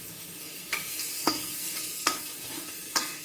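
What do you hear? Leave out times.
Chopped garlic sizzling in melted butter in a stainless-steel kadai.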